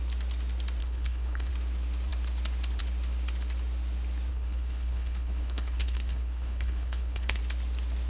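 Typing on a computer keyboard: quick, irregular clusters of light key clicks with a short lull around the middle. A steady low electrical hum runs underneath.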